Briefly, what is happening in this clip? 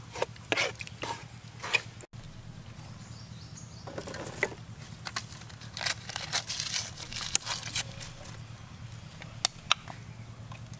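A thin stream of liquid pouring into a metal pot of milky liquid, with scattered clicks and knocks of a metal ladle against the pot.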